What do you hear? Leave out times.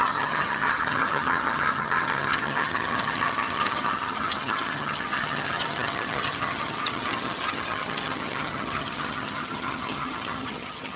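OO gauge model train running.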